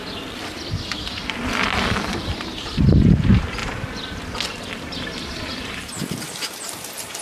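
A bicycle rolling past on asphalt, its tyres hissing on the road, with faint bird chirps; a short loud low rumble comes about two and a half seconds in.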